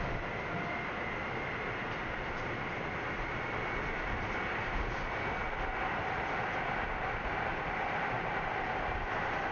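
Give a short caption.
Keio 7000 series field-chopper electric train heard from inside the car: the traction motors and gears whine and rise slowly in pitch as the train picks up speed, over a steady rumble of wheels on rail.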